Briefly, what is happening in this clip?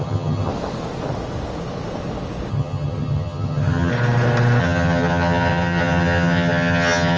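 A lifted Jeep Wrangler drives off with a low, even engine noise.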